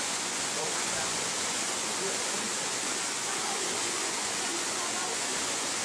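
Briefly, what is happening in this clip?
Waterfall pouring into a rocky pool and shallow stream: a steady, unbroken rush of falling and running water.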